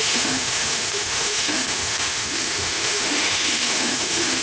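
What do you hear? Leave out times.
Shredded cabbage, capsicum and onion sizzling in hot oil in a kadhai over a high gas flame, stirred and tossed with a wooden spatula that scrapes against the pan.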